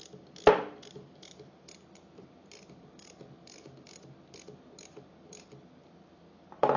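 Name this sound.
ratchet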